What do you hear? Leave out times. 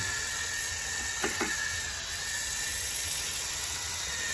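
Cordless drill running at a steady speed, spinning a long mixing rod through a bucket of liquid soft plastic, with an even motor whine.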